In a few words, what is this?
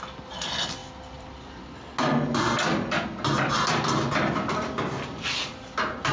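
locking clamp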